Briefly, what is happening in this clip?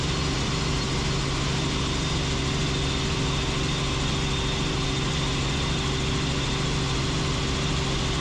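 Helicopter turbine engine and rotor running steadily in flight: an unbroken low drone with a faint high whine above it.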